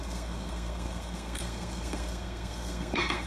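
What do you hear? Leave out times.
Hand screwdriver turning the mounting screws of a door-lock trim plate into a wooden door.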